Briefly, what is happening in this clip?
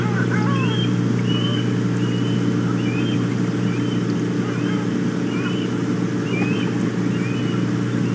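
Osprey calling.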